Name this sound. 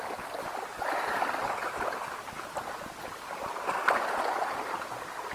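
ocean waves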